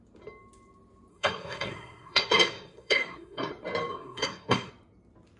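A frying-pan lid clattering against the pan's rim as it is worked into place, about six knocks, each with a short metallic ring.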